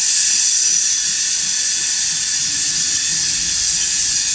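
Steam locomotive letting off steam: a steady, loud hiss that cuts in suddenly and holds.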